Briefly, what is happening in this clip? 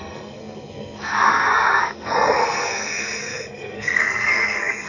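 A diver breathing through his breathing apparatus underwater.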